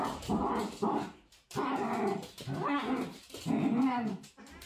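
Small dog play-growling at a cat during rough play, a string of about seven short, wavering growls with brief pauses between them.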